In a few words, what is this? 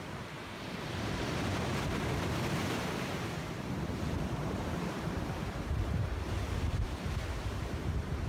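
ocean waves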